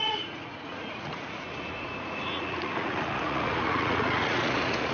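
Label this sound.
traffic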